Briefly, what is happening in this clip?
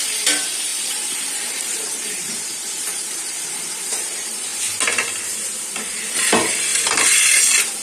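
Onion and garlic sizzling in hot oil in an aluminium pot while a metal slotted spoon stirs and scrapes them against the pot's bottom.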